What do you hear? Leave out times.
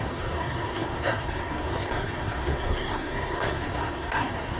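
Green plantain slices frying in oil with a steady, low sizzle: the first fry of tostones, before they are mashed. A fork clicks against the pan now and then as the slices are turned.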